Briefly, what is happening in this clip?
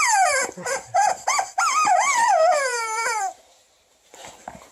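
Rubber chicken squeaker toy squawking in a rapid run of short, wavering squeals as a malamute chews and squeezes it.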